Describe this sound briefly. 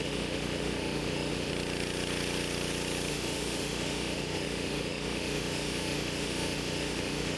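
A pressure washer's engine running steadily at full throttle, under the continuous hiss of a four-jet water broom spraying the concrete.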